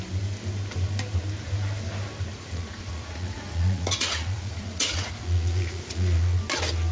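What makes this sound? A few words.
wok stir-frying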